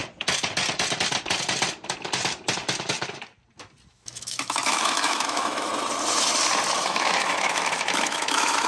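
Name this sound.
marbles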